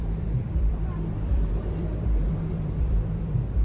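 Rainy city street ambience: steady traffic rumble and tyre hiss on wet road, with a heavy, uneven low rumble of wind on the microphone.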